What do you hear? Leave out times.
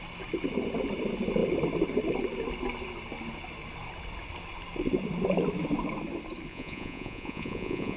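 Scuba diver's regulator breathing underwater.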